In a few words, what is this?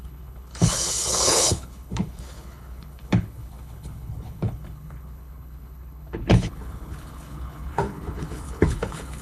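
frying pan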